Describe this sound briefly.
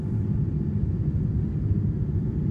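Boeing 787-9 cabin noise heard from a window seat during the climb just after take-off: a steady low rumble of the GEnx-1B engines and rushing air, even throughout.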